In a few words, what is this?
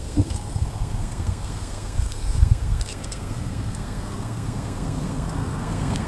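vehicle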